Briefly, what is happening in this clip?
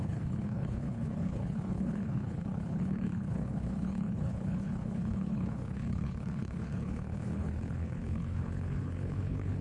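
Racing kart's single-cylinder four-stroke clone engine running hard, heard from on the kart.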